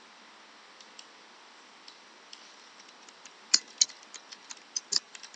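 Computer keyboard keys clicking as a file name is typed. A few faint taps come first, then a quicker run of sharper key clicks about three and a half seconds in.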